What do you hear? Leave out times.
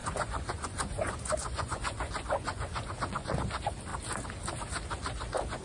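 Several guinea pigs munching fresh grass close to the microphone: rapid, overlapping crunching and tearing of the blades as they chew.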